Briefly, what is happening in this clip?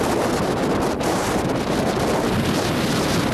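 Strong, gusty wind blowing across the microphone as a steady, loud rushing noise, with the wash of wind-whipped surf mixed in.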